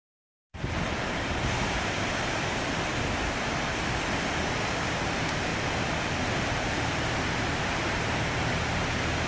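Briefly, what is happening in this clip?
A river in spate rushing through rocky rapids.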